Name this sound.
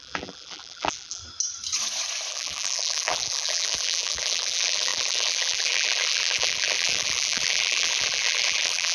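frying food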